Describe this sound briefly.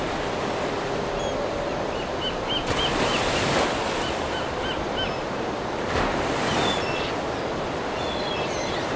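Ocean surf.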